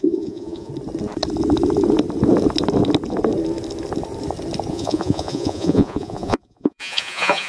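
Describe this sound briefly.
Muffled underwater sound recorded by a camera while snorkeling over a reef: water rushing and bubbling with many small crackling clicks throughout.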